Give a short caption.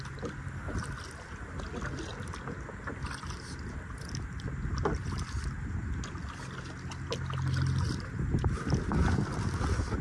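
Kayak being paddled.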